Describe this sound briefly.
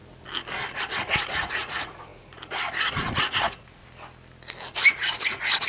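Hand file rasping across the tips of a forked wrought-iron tongue clamped in a steel bench vise, shaping both tines evenly toward a near point.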